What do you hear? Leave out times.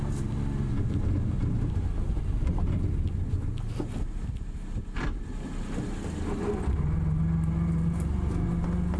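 Engine of a small vehicle running at low speed over a bumpy dirt track.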